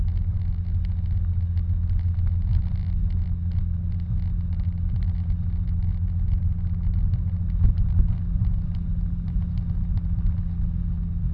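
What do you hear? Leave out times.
Car driving at highway speed, heard from inside the cabin.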